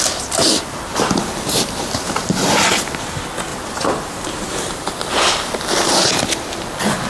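Small plastic bags of parts rustling and crinkling in short, scattered bursts as they are handled.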